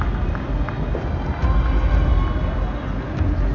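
Outdoor background noise: a steady low rumble with faint voices in the distance and a few light clicks.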